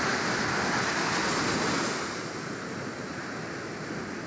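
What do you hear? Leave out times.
Ocean surf.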